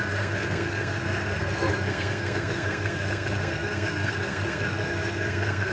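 Steady low mechanical hum of background noise, with a single faint click about one and a half seconds in.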